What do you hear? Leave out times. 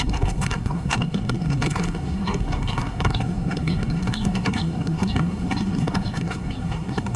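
Irregular small plastic clicks and knocks from handling a WPL D12 RC pickup's plastic chassis while a battery pack is fitted into its battery compartment and the cover is worked, over a steady low rumble.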